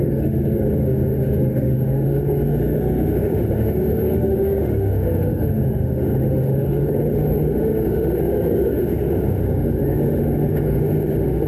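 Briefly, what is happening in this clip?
Quad bike (ATV) engine running steadily at cruising speed, close up from the rider's own machine, its pitch rising and falling gently with the throttle.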